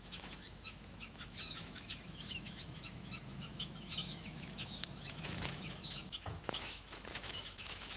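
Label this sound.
rustling grass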